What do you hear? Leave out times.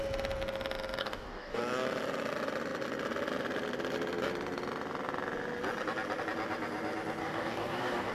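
Yamaha RX-King two-stroke motorcycle engine running on the move.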